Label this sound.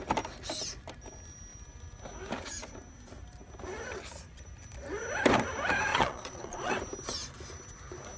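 RC crawler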